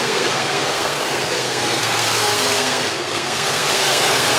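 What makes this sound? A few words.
race car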